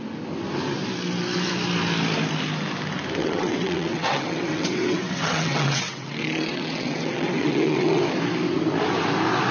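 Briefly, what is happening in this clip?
Motorcycle engines revving hard and repeatedly, rising and falling in pitch as riders pull wheelies past.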